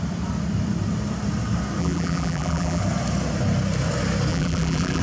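Motor vehicle engine running, a steady low rumble that grows slightly louder near the end.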